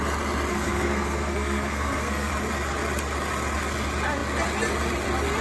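Jeweler's gas torch burning with a steady rushing hiss as its blue flame heats a lump of 22k gold on a charcoal block.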